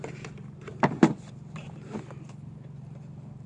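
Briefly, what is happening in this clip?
Scattered clicks and knocks of a plastic fuel pump module and its parts being handled and fitted together on a plastic toolbox lid, over a steady low hum.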